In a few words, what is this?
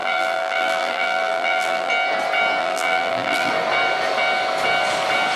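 crossing bell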